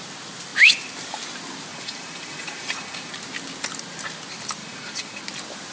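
A dog gives a single short, high squeak that rises in pitch, about a second in, followed by a few faint light clicks.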